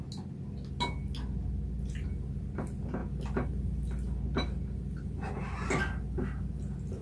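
Scattered light clicks and taps of chopsticks, a spoon and a fork against plates and bowls, at irregular moments, over a low steady hum.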